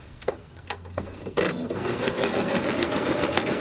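Janome sewing machine with an integrated walking foot, starting about one and a half seconds in and then stitching steadily through a quilt sandwich of batting between two layers of cloth.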